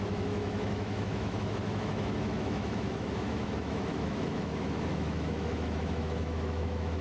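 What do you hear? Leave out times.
Mercedes-Benz O407 bus's rear-mounted six-cylinder diesel engine running steadily under way, heard from inside the passenger cabin over road noise.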